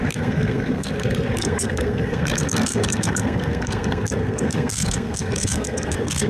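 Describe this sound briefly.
NIU KQi2 electric scooter riding along a paved path: a faint steady motor whine that wavers slightly in pitch, under tyre and wind noise.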